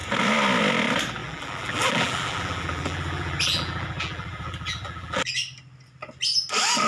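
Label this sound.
electric drill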